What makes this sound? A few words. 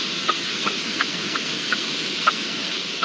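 partridge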